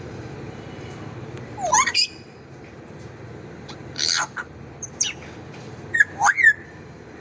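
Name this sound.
parrot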